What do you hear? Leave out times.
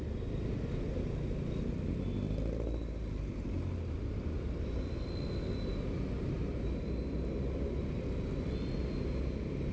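A motorcycle riding through city traffic: its engine runs under a steady, loud low rumble of wind and road noise on the microphone.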